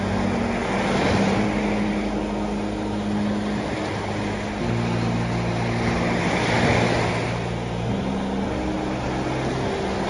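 Small waves breaking and washing up a sandy beach, swelling about half a second in and again about six and a half seconds in. Under the surf run low held tones that shift pitch every second or two.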